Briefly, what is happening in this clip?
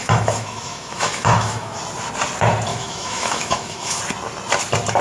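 Hands kneading a stiff ball of wheat baati dough in a stainless steel bowl.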